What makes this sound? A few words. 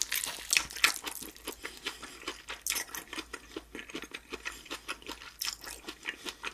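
eating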